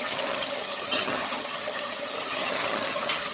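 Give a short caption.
Food sizzling as it fries in a pot, stirred with a wooden spatula that now and then knocks lightly against the pot.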